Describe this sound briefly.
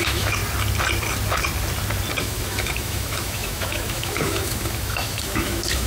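A man chewing mouthfuls of curry rice with fried pork and cabbage, heard as many soft, irregular wet clicks of the mouth, over a low steady hum.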